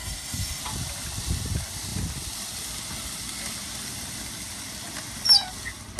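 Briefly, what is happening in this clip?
Marinated chicken pieces sizzling on the hot firebox grate of an Oklahoma Joe's Highland offset smoker.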